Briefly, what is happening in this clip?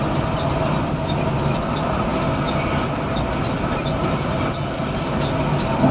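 Intercity coach running at highway speed, heard from inside the cabin: a steady engine and road rumble.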